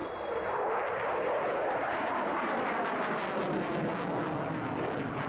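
Loud, steady jet noise of a General Dynamics F-16 Fighting Falcon flying a smoke-trailing display pass overhead, growing rougher and crackling for a stretch about three seconds in.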